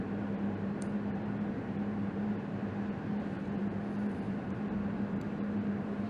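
A steady machine hum over a constant rushing noise, with a few faint light clicks.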